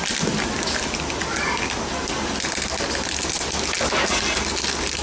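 Foil snack packet crinkling and crackling as a macaque pulls and bites at it: quick irregular crackles that grow busier and louder in the second half.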